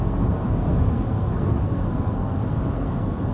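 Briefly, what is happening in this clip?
Steady road and engine noise heard inside the cabin of a moving SUV: an even low rumble with a fainter hiss above it.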